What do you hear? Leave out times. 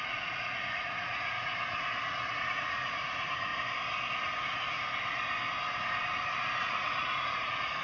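Model train sound decoder (ESU) in a ROCO Northlander/TEE diesel trainset playing a steady running diesel-railcar sound through the model's small speaker. It sounds tinny, with no deep bass, and mixes with the model's wheels running on the track.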